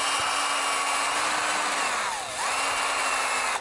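Cordless drill-driver running steadily, backing hinge screws out of a door. Its motor pitch dips briefly just past halfway and comes back up, and it stops just before the end.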